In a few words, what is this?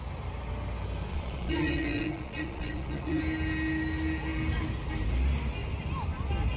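car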